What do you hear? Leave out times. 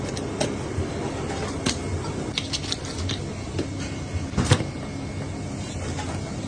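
Knife filleting a whole fish on a plastic cutting board: scattered sharp clicks and ticks as the blade meets bone and board.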